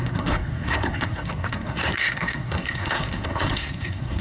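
Irregular clicks and rattles from a front door's brass knob, latch and lock as it is worked and the door is pushed open.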